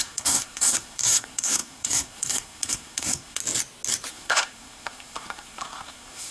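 Flat hand file rasping across the tip of a small flat steel tool, dressing up and deburring its notched end: a run of about a dozen short strokes at roughly two a second, which stop a little past halfway.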